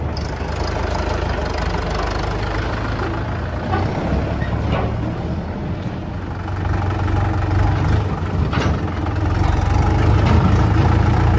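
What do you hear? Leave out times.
Diesel engine running.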